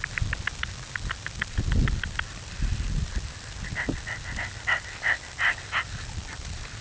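Australian cattle dog panting in quick, short breaths, several a second, slowing somewhat after about four seconds. Low rumbles on the microphone come about two and three seconds in.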